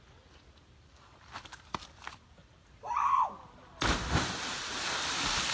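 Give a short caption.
A cliff jumper hitting the water far below.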